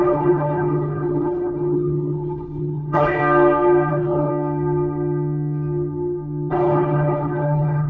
Gembloux, Belgique - Gembloux bells
The Gembloux belfry bells, ringed all together by Emmanuel Delsaute.